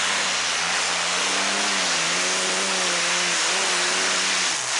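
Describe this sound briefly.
Modified pulling tractor with several supercharged engines running at full throttle as it drags the weight-transfer sled, loud and steady.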